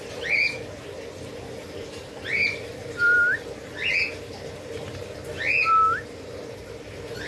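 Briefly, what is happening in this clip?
Caged parrots calling.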